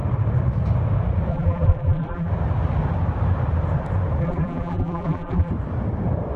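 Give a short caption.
Airbus A330-300 airliner on its takeoff roll, its two GE CF6-80E1 turbofan engines at takeoff thrust.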